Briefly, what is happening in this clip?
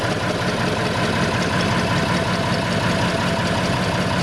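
SAME Laser 110 tractor's diesel engine idling steadily, still warming up after a cold start in frost. It is first heard from inside the cab as a deep drone.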